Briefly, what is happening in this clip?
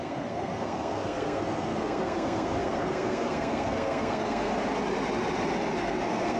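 Electric engine-cooling fan of a hybrid double-decker bus whirring at one steady pitch that does not follow the engine revs.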